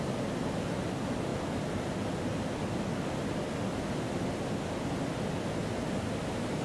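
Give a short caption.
Creek water spilling over a low dam, a steady rushing sound.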